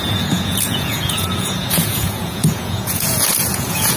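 Dull thuds of a man's arm striking a tree trunk in body-hardening practice, a makiwara-style drill: about three blows in the second half, roughly a second apart.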